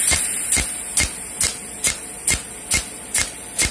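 A cold welding machine welding aluminium plate in continuous-weld mode: its pulsed arc gives a sharp, regular snap a little over twice a second over a steady high hiss.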